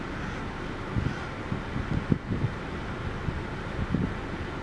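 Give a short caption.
Wind buffeting the microphone in irregular gusts over a steady low background rumble.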